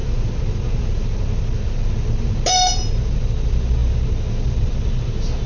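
Steady low vehicle rumble, with one short horn toot a little under two and a half seconds in.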